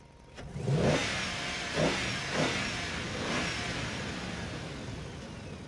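An engine revs up sharply about half a second in, surges three more times, then fades away slowly with a falling pitch.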